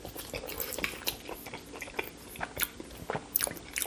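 Chewing a mouthful of buttermilk mac and cheese with chopped honey hot fried chicken, with many small clicks scattered through it.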